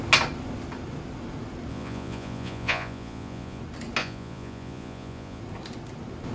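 Three sharp metallic clinks as a screwdriver and metal parts knock against the ball screw and its nut bracket during assembly, over a steady low hum.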